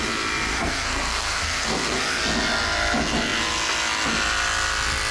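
Electric animal clippers buzzing steadily as they shave the belly fur of a pregnant dog, preparing her abdomen for a caesarean section.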